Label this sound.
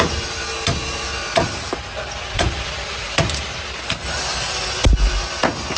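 knife chopping wood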